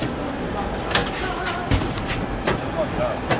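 Steady background noise of a large, echoing concert arena during set-up, with faint distant voices and scattered sharp clicks and knocks, the loudest about half a second in.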